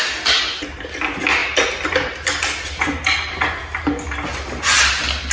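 Steel square tubing being set on a metal work stand and fastened with a C-clamp: scattered light knocks, clicks and scrapes of metal on metal.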